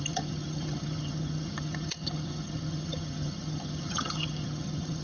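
A steady low mechanical hum, like a small engine or motor running, with a single sharp click about two seconds in.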